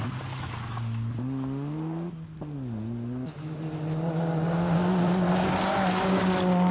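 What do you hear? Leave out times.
Small rally cars on a gravel stage, their engines revved hard and climbing and dropping in pitch through gear changes and corners. Loud spells of gravel and tyre noise come as the cars pass close, one car after another.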